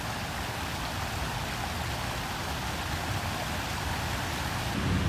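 Water from a stepped cascade fountain pouring over its ledges into the basin: a steady splashing rush. A lower rumble joins in near the end.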